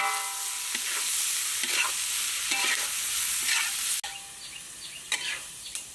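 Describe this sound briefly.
Hot oil sizzling in a metal wok as garlic, spring onion, squid and pig tongue stir-fry, with a metal spatula scraping and clanking against the wok many times.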